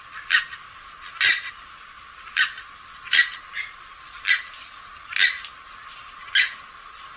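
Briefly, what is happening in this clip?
Grey-headed swamphen calling.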